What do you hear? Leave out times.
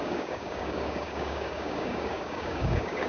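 Steady background hiss.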